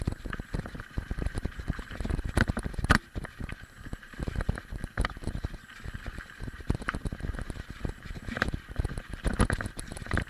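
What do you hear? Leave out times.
Mountain bike rolling over a gravel road: a rough, continuous rumble of the tyres on the stones, broken by frequent knocks and rattles as the bike jolts over bumps.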